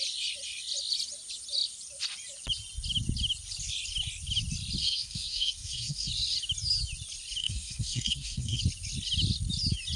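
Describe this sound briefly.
Outdoor ambience of insects chirping steadily.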